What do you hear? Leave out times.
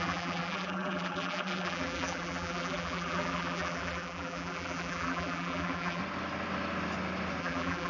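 Caterpillar 325BL excavator's six-cylinder diesel engine running steadily as the machine moves.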